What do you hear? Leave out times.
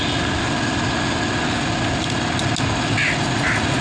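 Sharp metallic clicks now and then from hand work on a Suzuki K6A engine's timing chain as the tensioner and its bolts are fitted, over a steady background hum. Short bird calls repeat throughout.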